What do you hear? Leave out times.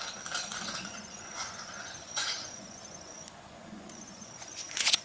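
Insects trilling steadily in a high pitch that breaks off and resumes, over a few sharp clicks and rattles from a child's bike with training wheels rolling on asphalt.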